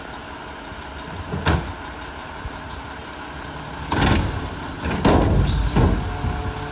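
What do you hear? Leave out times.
Mack LR garbage truck's diesel engine running as its Curotto Can arm is worked by hydraulics.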